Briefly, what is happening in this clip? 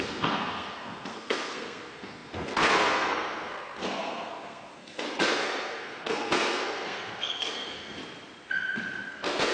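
Squash rally.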